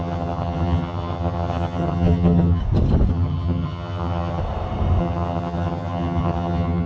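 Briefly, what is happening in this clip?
Diesel engine of a heavy rotator tow truck running steadily, with a steady whine over the rumble.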